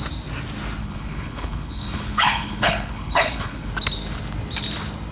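A dog yelping three times in quick succession, short high cries that fall in pitch, about half a second apart, starting about two and a half seconds in.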